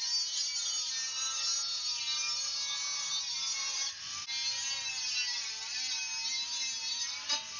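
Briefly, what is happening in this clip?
Angle grinder cutting through the top of a stainless steel beer keg, its whine dipping and recovering as the disc bites the metal.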